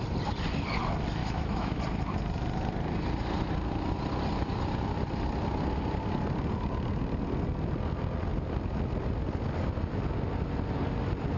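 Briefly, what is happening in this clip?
Go-kart engine running at racing speed, recorded on board, its pitch rising and falling; heavy rumble and wind noise on the camera's microphone.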